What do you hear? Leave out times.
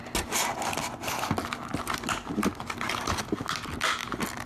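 Clear plastic blister packaging of a screwdriver set crackling, crinkling and snapping in irregular clicks as the screwdrivers are pried and pulled out of their tight-fitting tray.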